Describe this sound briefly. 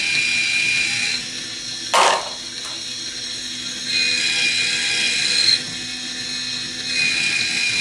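A Hornady Case Prep Trio's electric motor runs steadily.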